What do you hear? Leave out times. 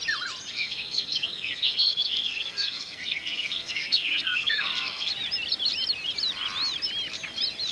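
Chorus of many songbirds singing at once, with overlapping chirps, trills and short whistled sweeps.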